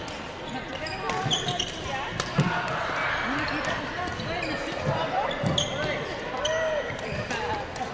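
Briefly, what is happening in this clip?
Badminton rally on a wooden indoor court: rackets striking the shuttlecock and players' shoes squeaking and thudding on the floor, in an echoing sports hall.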